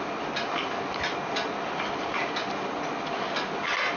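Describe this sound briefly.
Small white cardboard product box being pried open by hand: four short clicks and rustles of the card.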